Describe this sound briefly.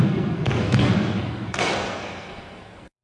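Sharp thumps on a wooden hall floor, the stamping steps and strikes of a tai chi application demonstration, each ringing out in the hall's echo.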